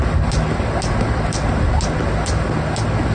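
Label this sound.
jump rope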